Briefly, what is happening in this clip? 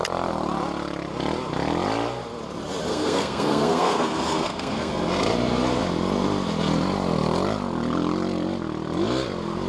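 Dirt bike engines running and revving up and down.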